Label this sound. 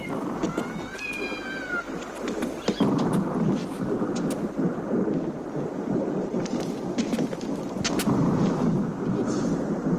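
cat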